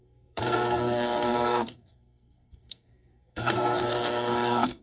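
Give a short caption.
AC resistance welder firing through a copper roll-spot wheel electrode, seam-welding stainless steel mesh onto a stainless sheet.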